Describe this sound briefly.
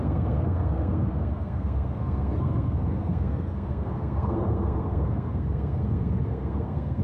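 Ship engines running with a steady low rumble over the wash of churning water, with a faint whine slowly falling in pitch.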